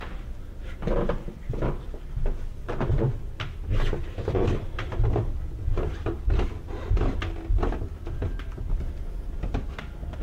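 Footsteps going down carpeted stairs, a dull thud about every two-thirds of a second.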